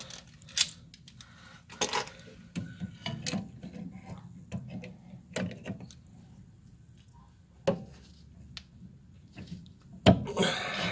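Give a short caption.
Scattered metallic clicks and clinks of hand tools working a spring off a car's rear brake assembly.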